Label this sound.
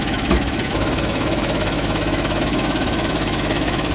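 diesel engine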